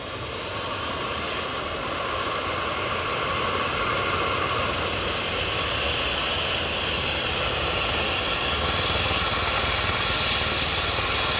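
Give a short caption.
Rescue helicopter's turbine engines starting up on the ground.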